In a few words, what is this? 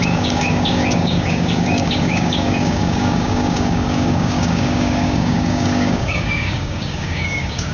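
rooster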